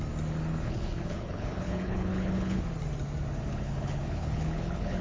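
Turbocharged 7.3 IDI V8 diesel of a 1986 Ford F250 pulling under acceleration, heard from inside the cab. The BorgWarner 369 turbo's whistle rises with it. Engine and whistle drop together a little under three seconds in, as at an upshift, then climb again.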